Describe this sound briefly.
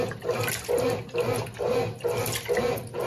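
Brastemp Baby Mondial top-loading washing machine agitating during its soak cycle.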